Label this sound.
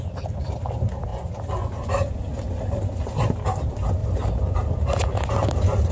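dog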